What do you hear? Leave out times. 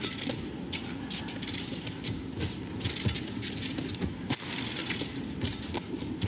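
Badminton rally: a series of sharp racket strikes on the shuttlecock and players' footwork on the court, over steady crowd noise in an indoor arena.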